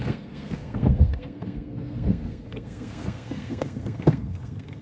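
Wind buffeting the microphone in gusts, with scattered short knocks and rustles of handling on a boat deck.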